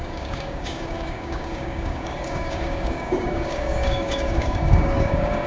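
Footsteps on a concrete sidewalk, with a steady motor drone in the background that grows louder in the second half, and a low rumble of wind on the microphone.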